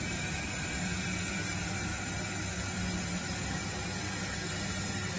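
0 gauge model locomotive running slowly on the layout: a faint, steady hiss with a low electric hum that comes and goes.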